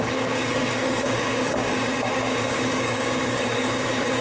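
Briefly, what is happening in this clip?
Steady quiet room hum with a few faint, light clicks and taps as small kitchen containers and a measuring spoon are handled to measure out baking soda.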